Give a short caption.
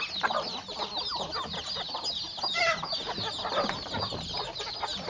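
A flock of chickens clucking as they feed, over a continuous high-pitched chorus of rapid chirping, with many short ticks and taps scattered throughout.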